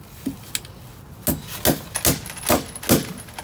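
Hammer driving a galvanized 10d nail through a steel joist hanger: a couple of light taps, then five sharp strikes in quick succession, about two and a half a second.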